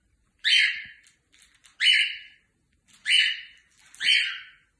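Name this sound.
cockatiel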